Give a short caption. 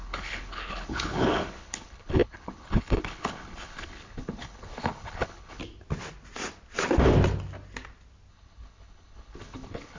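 A cardboard box and the plastic packaging inside being handled and opened, with scattered short scrapes, clicks and rustles.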